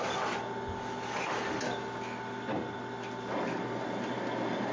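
Oven rack being slid out on its runners, with a couple of light metal clicks about one and a half seconds in.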